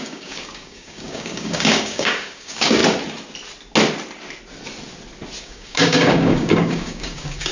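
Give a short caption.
A metal hand tool scraping and chipping old plaster off a stone wall.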